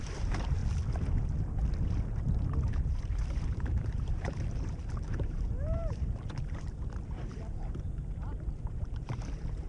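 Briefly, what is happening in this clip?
Wind buffeting the microphone, a steady low rumble, with water sloshing around a plastic kayak drifting on shallow water.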